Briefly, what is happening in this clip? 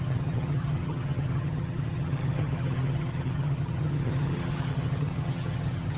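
Motorboat engine running steadily at speed while towing a banana boat, a constant low hum, over the rush of churning wake water and wind on the microphone.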